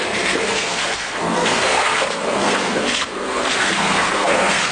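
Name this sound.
splashing water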